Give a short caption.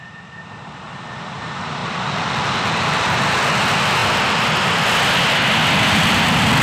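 Fighter jet engine running on the runway at low power with a thin steady whine.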